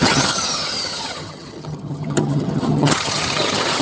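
Hand-held power tool running at a car wheel's lug nuts during a flat-tire change. It runs twice: first with a falling whine that fades out, then again from about three seconds in.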